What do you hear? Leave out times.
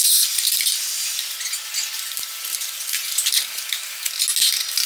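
Homemade steel bench vise's screw being turned by its T-handle, with metal clicks and clinks.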